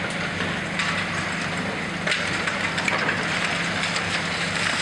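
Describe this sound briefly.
High-reach demolition excavator's diesel engine running steadily, with crackling and crunching of concrete and rubble breaking and falling as its jaws bite into the building.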